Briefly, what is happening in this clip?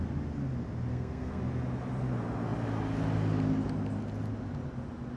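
Road traffic.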